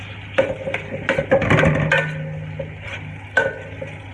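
A spatula knocking and scraping against a stainless steel frying pan while rice and ham are stirred and broken up: a series of sharp, irregular clacks, each leaving the pan ringing briefly.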